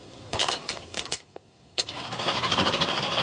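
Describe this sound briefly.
Jiffy Pop popcorn popping in its foil pan on a stove burner: sharp pops, singly and in quick clusters. Between them come stretches of rushing noise as the pan is shaken over the heat.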